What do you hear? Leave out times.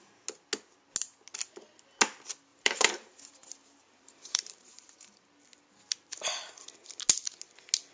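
Plastic battery packaging being torn and pried open by hand.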